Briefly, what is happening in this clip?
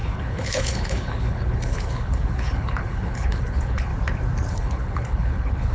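Leopard tortoises biting and chewing lettuce leaves.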